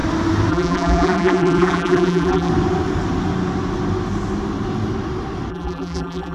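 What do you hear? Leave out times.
PKP Intercity EU07 electric locomotive moving past hauling passenger coaches.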